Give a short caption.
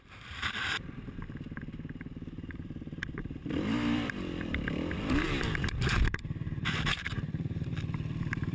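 Kawasaki KX450F single-cylinder four-stroke motocross engine running at a steady idle and revved up in several short bursts.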